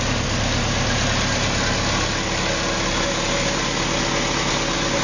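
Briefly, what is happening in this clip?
2001 LeRoi portable air compressor running steadily on its John Deere four-cylinder diesel engine, an even, unchanging diesel drone.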